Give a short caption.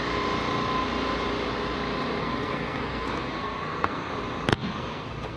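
City street ambience: a steady traffic rumble and hiss. A handful of sharp knocks at irregular intervals come from a basketball hitting the pavement and the building wall.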